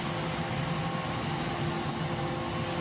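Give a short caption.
Bombardier Global business jet taxiing on its two jet engines at low power: a steady jet whine with high whistling tones.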